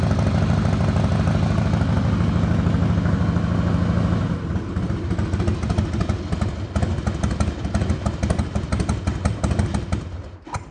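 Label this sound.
motorcycle engine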